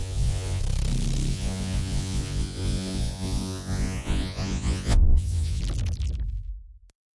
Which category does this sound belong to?
Sound effects > Other